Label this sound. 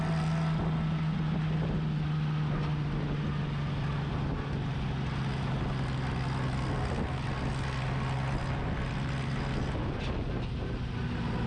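tractor engine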